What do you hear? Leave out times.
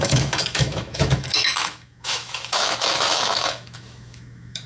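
Dillon RL550B progressive reloading press being worked by hand while loading .223 rounds: clusters of metal clanks and clicks from the press.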